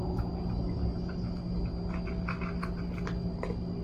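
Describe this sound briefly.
Two cats eating cat food from a bowl: faint, scattered crunching clicks of chewing, over a steady low hum.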